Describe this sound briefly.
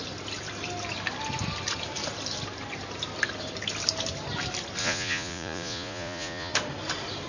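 Water splashing and dripping as a young monkey is washed by hand, water scooped from a basin and poured over its fur, with many small irregular splashes and drips. A few faint high calls come through now and then.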